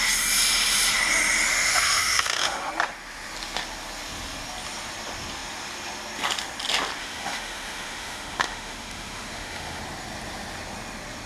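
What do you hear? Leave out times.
Car wash pressure wand spraying water onto a bicycle.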